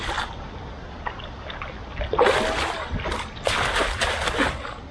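Carp splashing at a pond's surface: several rough bursts of splashing that start about two seconds in and last about two and a half seconds.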